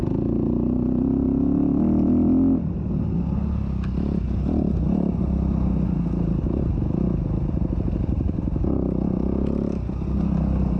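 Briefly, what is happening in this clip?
Honda CRF250RX dirt bike's single-cylinder four-stroke engine under load on a trail ride, revs rising and falling with the throttle.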